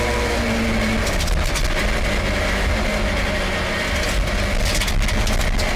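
A 1979 Ford Escort Mk2 rally car's Connaught Warrior 2.4 engine running hard under load, heard from inside the cabin, its pitch shifting as the revs change. Gravel and stones rattle against the underbody in clusters, about a second in and again around four and a half seconds in.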